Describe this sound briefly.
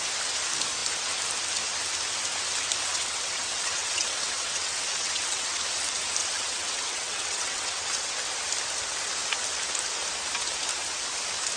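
Heavy rain falling steadily on a window: an even hiss with scattered sharp ticks of single drops striking.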